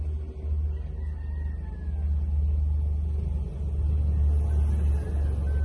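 Wind buffeting the microphone: a loud, uneven low rumble that swells and dips in gusts. Faint distant bird calls rise and fall about a second in and again near the end.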